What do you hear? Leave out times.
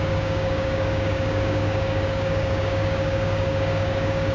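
Washing machine spinning: a steady motor whine that creeps slowly up in pitch over a constant rushing noise and low hum.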